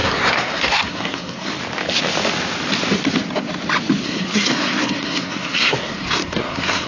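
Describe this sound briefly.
Large zucchini leaves and hollow stems rustling as the plants are handled, with irregular crackles and snaps as zucchini are cut from the vine with a knife.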